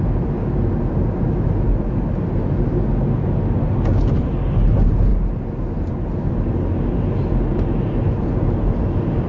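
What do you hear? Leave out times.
Road and engine noise inside a moving car's cabin: a steady low rumble.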